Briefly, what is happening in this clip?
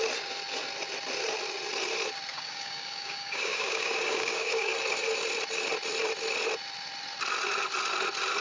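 Wood lathe running with a steady hum while a file is held against the spinning wooden spindle, giving a continuous rasping scrape with rapid clicks and rattles. The scraping eases off briefly a few times as the file is lifted and reset.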